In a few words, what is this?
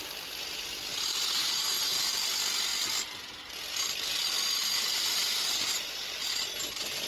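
chipping hammer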